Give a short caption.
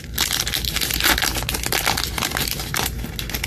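Baseball card pack wrapper being torn open and crinkled by hand: a dense run of sharp crackles.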